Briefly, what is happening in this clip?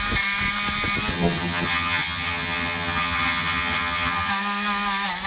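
A handheld rotary tool running with a steady, high motor whine while its small wire brush scrubs rust off a cast-iron hand plane body, with bursts of scraping where the bit bears on the metal. Its pitch drops and rises a few times as the load on the motor changes.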